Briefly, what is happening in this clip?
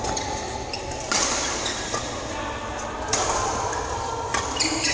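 Badminton rackets striking a shuttlecock: several sharp pops at uneven intervals.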